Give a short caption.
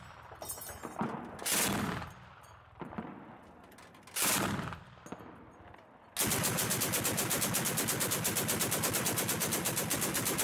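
Gunfire in a firefight. Scattered single shots come first.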